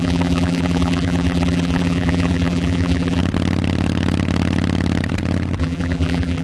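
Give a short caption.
Harley-Davidson Forty-Eight's air-cooled V-twin running through Vance & Hines aftermarket exhausts, holding steady revs.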